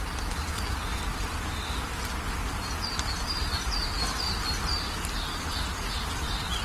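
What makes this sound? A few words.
insect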